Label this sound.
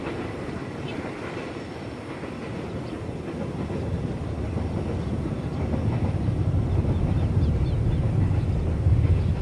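freight train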